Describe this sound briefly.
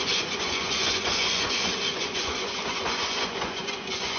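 Tobu Railway express electric trains, among them a 100 series Spacia, passing through a station. Wheels clack over rail joints amid a rolling rumble, which fades.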